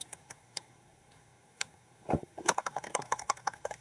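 Computer keyboard keystrokes: a few scattered key clicks, then a quicker run of keypresses in the second half.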